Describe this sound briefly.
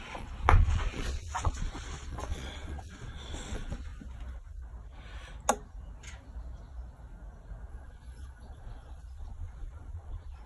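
Electric-car charging plug being handled and pushed into the car's charging socket.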